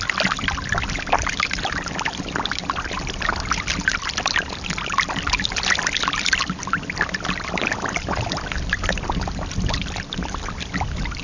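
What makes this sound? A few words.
fish splashing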